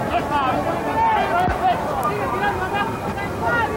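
Boxing crowd in the arena, many voices shouting and calling out over a steady hubbub, with one short dull thump a little under halfway through.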